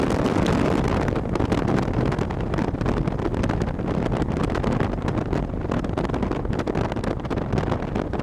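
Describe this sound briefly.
Wind rushing over the microphone and road noise from a moving 2018 Honda Gold Wing motorcycle, a steady rushing hiss.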